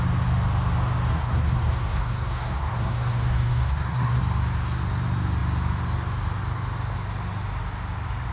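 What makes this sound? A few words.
insects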